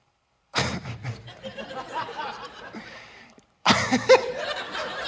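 Comedy club audience laughing and chuckling, broken by two brief dead-silent gaps. The laughter starts about a second in, and a louder burst follows a little before four seconds.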